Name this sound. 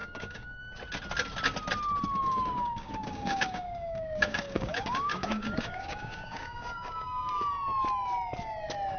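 police siren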